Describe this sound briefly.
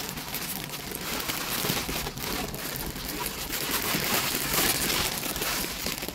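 Thin plastic packaging crinkling and rustling as it is handled and pulled open, with scattered sharp crackles.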